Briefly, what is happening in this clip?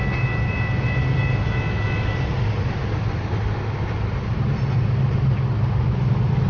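Freight train cars rolling past at a grade crossing.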